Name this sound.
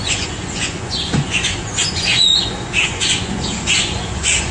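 birds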